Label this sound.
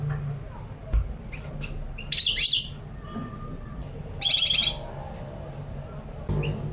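goldfinch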